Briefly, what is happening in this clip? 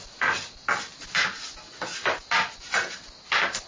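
Table saw running steadily and ripping cedar boards.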